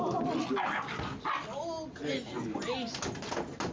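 Several puppies making short, high, bending calls as they play, heard over people's voices.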